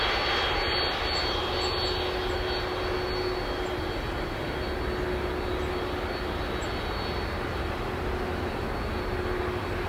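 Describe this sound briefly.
Boeing 767-300's jet engines running as the airliner rolls along the runway after landing with one engine shut down: a steady rush with a faint whine.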